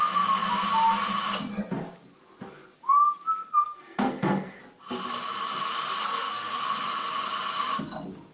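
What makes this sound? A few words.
running tap water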